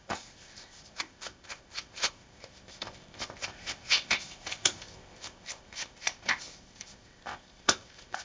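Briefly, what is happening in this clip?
Ink blending tool with a foam pad dabbing on an ink pad and along the edges of a paper card, inking and distressing the edges: sharp, irregular taps, often several in quick succession.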